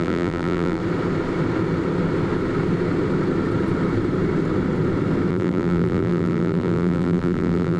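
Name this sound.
kettle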